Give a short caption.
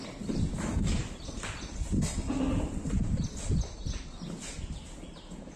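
Hooves of a pen of young goats clicking and shuffling on a concrete floor as the animals move about.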